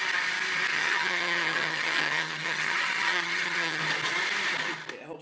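Kenwood countertop blender motor running at full speed with a steady whir, blending yogurt, milk and apple that are now fluid enough to churn freely. It cuts off about four and a half seconds in.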